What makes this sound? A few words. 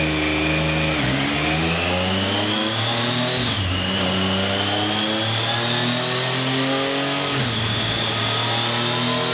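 motorcycle engine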